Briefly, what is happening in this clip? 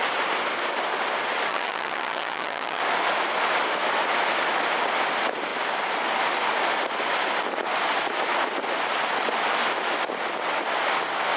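Steady rush of wind and sea spray aboard the ferry Kuniga under way, with wind buffeting the microphone over a faint low engine hum.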